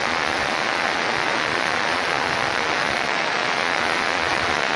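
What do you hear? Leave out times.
Heavy rain pouring steadily in a downpour, a loud even hiss.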